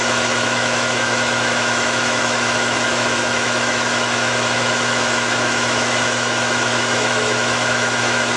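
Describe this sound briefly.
Metal lathe running steadily while a boring bar cuts inside a turned knob stem: a constant motor and gear hum with a steady high whine.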